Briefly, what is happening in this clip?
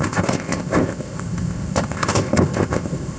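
9mm cartridges being pushed one at a time into a Glock 26 magazine with a Pearce grip extension, using a hand-held magazine loader: a run of irregular sharp clicks and small metallic rattles of brass and loader.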